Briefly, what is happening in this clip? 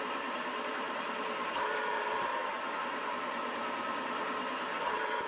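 A small bench milling machine running, its twist drill boring a hole into a hot-rolled steel block held in the vise, with a steady motor drone and cutting noise.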